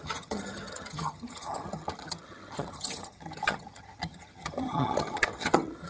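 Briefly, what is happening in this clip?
Hands working at a washing machine's rubber tub-to-pump hose and drain pump, giving irregular clicks, knocks and rustles.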